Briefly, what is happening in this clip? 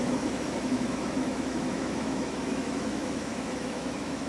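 Spiral vacuum-cleaner hose extrusion line running.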